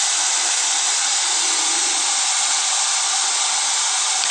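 Steady hiss from a home-built live-steam garden railway locomotive being fired up with a gas-fed ceramic burner under its boiler. The hiss cuts off suddenly near the end.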